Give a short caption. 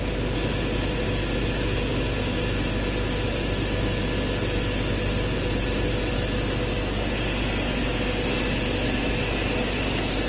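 Steady machine hiss and hum of a running 6000 W fiber laser cutting machine.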